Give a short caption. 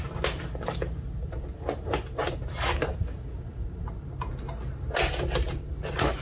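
A sheet of paper being fed into an Empire No. 2 typewriter: irregular rustling and scraping of paper against the carriage, with scattered sharp clicks from the platen mechanism. The machine has trouble feeding this paper, which catches on a ledge and needs effort to get past.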